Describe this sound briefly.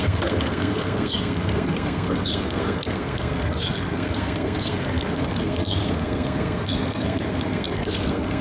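A thin stream of water falling from a small spout over rocks into a miniature pond: a steady trickling splash with light drips.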